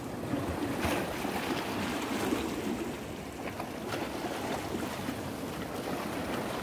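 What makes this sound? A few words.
sea waves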